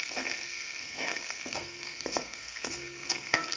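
Chopped garlic sizzling in hot coconut oil in an aluminium wok, a steady hiss with scattered sharp crackles. This is the tempering stage, with the garlic frying toward golden.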